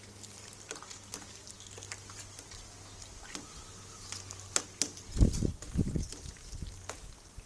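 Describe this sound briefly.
A long spoon stirring hot wort round in a large aluminium brew kettle to start a whirlpool at flame-out. The liquid sloshes and splashes, with scattered clicks from the spoon, over a steady low hum.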